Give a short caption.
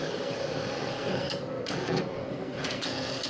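StorageTek SL48 tape library's robotic picker at work with an LTO tape cartridge: its motors whir in short runs, punctuated by many sharp clicks, over a steady hum from the machine.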